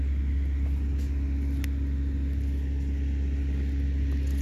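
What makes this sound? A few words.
engine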